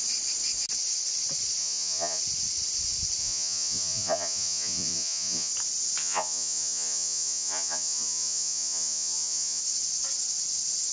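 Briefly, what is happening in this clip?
Steady high-pitched insect chorus.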